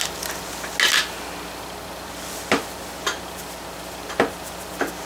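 A few short clicks and taps from handling small objects: two sharp clicks close together about a second in, then four fainter ticks spread out.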